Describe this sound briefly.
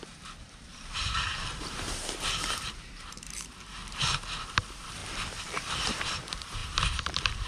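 Rustling of bankside grass, camera handling noise and water splashing from a hooked fish being played at the bank.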